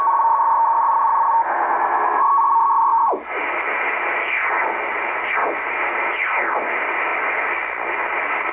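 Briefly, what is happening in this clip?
Icom IC-R8500 communications receiver tuned in upper sideband across the 13 MHz utility signals, giving steady static hiss.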